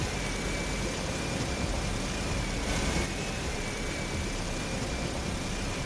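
Homemade RC truck running loaded with gravel. Its small electric drive motor and gears give a steady high whine whose pitch wavers a little, over the rough noise of the drivetrain and wheels.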